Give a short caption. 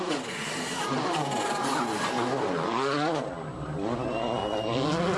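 Volkswagen Polo R WRC's turbocharged four-cylinder engine revving hard, its pitch climbing and falling again and again with throttle and gear changes.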